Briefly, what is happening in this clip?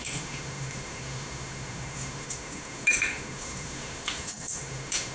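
Metal spoon and spatula clinking against a metal kadhai and spice containers: a handful of scattered clinks.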